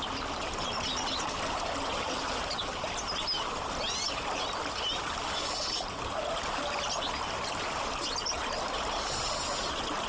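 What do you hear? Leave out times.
Stream of water running and trickling steadily, with short high bird chirps now and then.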